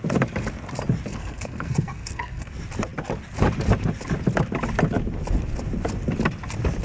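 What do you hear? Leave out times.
Draft horse's hooves clip-clopping at a walk on a snow-covered road, mixed with irregular rattling and knocking from the cart's shafts, chains and harness.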